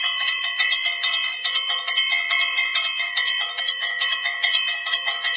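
Bell-like ringing struck over and over in quick succession, about five strikes a second, several high tones sounding together.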